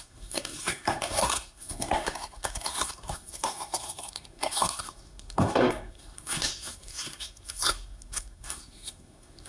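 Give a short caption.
A thin plastic cup crinkling and clicking as it is squeezed, with sticky crackles of glossy slime pulling out of it. The crackles come irregularly.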